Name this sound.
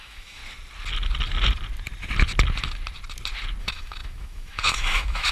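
footsteps in snow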